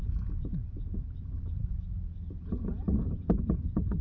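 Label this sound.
water splashing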